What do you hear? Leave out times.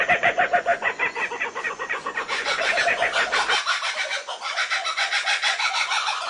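Laughing kookaburras calling: a long run of rapid, repeated chuckling notes that rise and fall in a cackling chorus.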